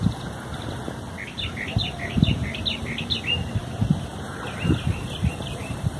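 Small birds chirping in quick runs of short, sliding notes, busiest between about one and a half and five and a half seconds in, over scattered dull low thumps.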